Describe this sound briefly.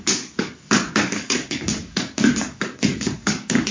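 Afro-Peruvian zapateo footwork.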